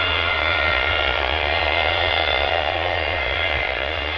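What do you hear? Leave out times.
Boeing 727's three Pratt & Whitney JT8D turbofans running at low power as the jet taxis.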